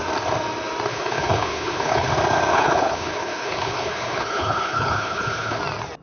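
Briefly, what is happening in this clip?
Electric hand mixer beating butter in a glass bowl.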